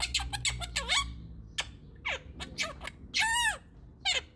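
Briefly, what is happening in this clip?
Blue quaker parrot (monk parakeet) giving a run of short, sharp calls and chatter.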